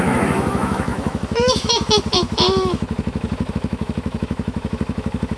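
Small motorcycle engine idling with a rapid, even beat as the bike rolls to a stop and sits still. A brief burst of voice comes about one and a half seconds in.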